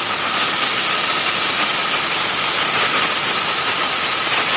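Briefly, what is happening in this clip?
Modified racing motorcycle engine running loud and steady at high revs through an open exhaust pipe, with one steady high tone and no breaks.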